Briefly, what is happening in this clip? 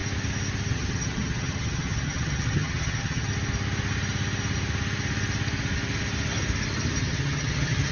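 Small engine-driven irrigation pump running steadily, feeding a rain-gun sprinkler, with a steady hiss of spraying water.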